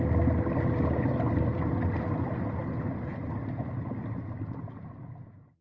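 Muffled underwater rumble with a steady hum running through it. It fades gradually, then cuts off shortly before the end.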